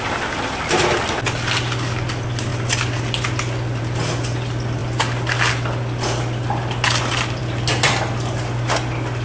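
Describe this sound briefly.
Karaage deep-frying in a commercial fryer, the hot oil sizzling steadily, with scattered clinks and clatters of metal utensils and containers.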